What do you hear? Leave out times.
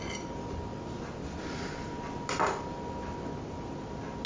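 Metal utensils clinking against a china plate and a small glass bowl as a slice of torte is set down and whipped cream is spooned onto it: about five short, sharp clinks.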